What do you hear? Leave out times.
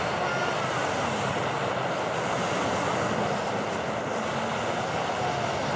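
Handheld gas torch running with a steady hiss as its flame sets a plastic toy car burning.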